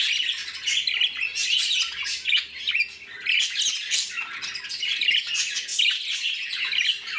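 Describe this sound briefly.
A group of caged budgerigars chattering and warbling without pause, a dense run of high chirps and squawks.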